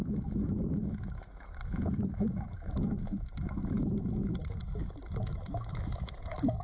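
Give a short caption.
Loud, continuous churning and gurgling of water close to a GoPro, over a low steady drone.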